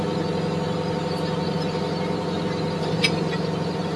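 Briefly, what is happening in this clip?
Tracked excavator's diesel engine running at a steady hum with its hydraulics working as the upper structure slews right.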